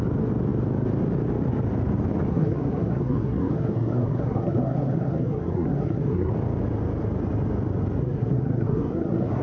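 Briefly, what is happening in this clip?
Motorcycle engine running at road speed, heard from on board with steady wind and road rumble.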